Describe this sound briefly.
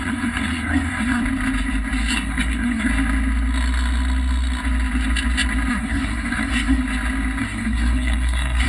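Polaris RZR side-by-side under way on sand: a steady engine drone with a hiss of wind and rattles through the open cab.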